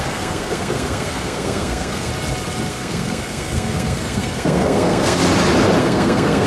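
Tornado storm noise: wind and heavy rain as a continuous rushing din that jumps suddenly louder about four seconds in.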